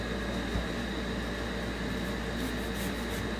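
Steady room hum and hiss with several constant tones, and a single faint knock about half a second in.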